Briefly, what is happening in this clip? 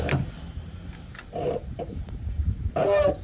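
A man grunting and straining as he heaves up the heavy hood of a New Holland TS90 tractor, with knocks and clatter from the hood being handled.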